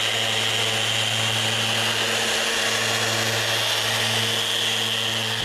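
Electric random orbital sander running steadily on a bare wooden slab tabletop: a constant high whine over a low hum, easing off near the end.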